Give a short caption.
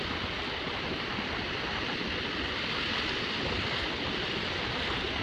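Small waves washing steadily onto a sandy beach, with wind on the microphone.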